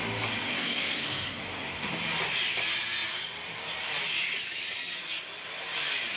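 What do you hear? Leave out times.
Electric angle grinder cutting into a concrete floor: a continuous gritty grinding over the motor, whose pitch dips and recovers again and again as the disc is pushed into the cut.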